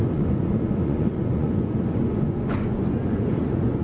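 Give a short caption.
Steady cabin noise of a Boeing 787-9 airliner in flight: an unbroken low roar of airflow and engines, with a few faint clicks over it.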